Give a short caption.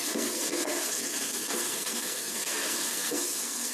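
Chana dal paste frying in ghee in a metal kadhai: a steady sizzle with irregular scrapes and knocks of a spatula stirring it against the pan. The dal is being roasted slowly until it gives off its aroma and releases the ghee.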